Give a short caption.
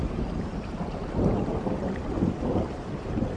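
Rain-and-thunder nature ambience.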